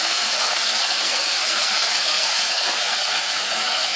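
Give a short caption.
Water spilling from a rock face and running over gravel into a creek: a steady, even rush of flowing water.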